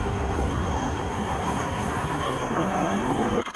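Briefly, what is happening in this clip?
Large diesel generator sets running steadily.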